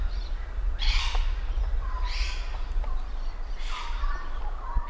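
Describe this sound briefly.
Wild birds calling in eucalypt bushland.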